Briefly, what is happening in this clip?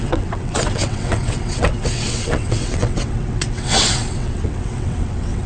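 Trading cards being handled and put away: scattered light clicks and rustles of card stock sliding and tapping together.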